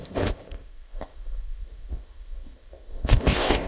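Scattered light knocks and clicks, then loud rustling and scuffling from about three seconds in, like a phone being handled and moved.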